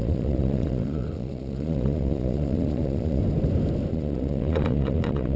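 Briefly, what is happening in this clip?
Steady low rumble of a Xiaomi M365 electric scooter ride: wind on the microphone and the tyres rolling over pavement, with sharp clicks and knocks now and then as it goes over bumps.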